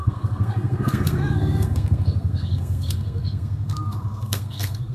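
An engine running and passing by, growing louder for about two seconds and then slowly fading. A few light clicks come near the end.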